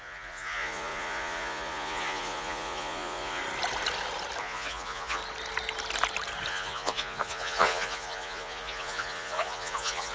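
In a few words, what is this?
river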